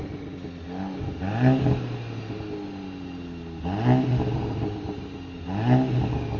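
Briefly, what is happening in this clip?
2024 Volkswagen GTI's turbo four-cylinder revved in neutral while parked.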